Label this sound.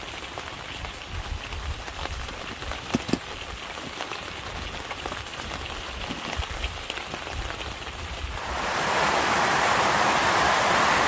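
rain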